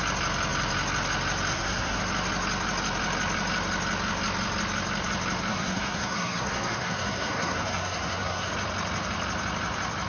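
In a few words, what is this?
diesel engine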